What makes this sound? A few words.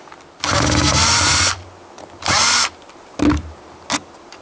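cordless drill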